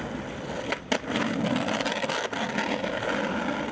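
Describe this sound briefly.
Skateboard wheels rolling on street asphalt, with several sharp clacks of the board snapping and landing.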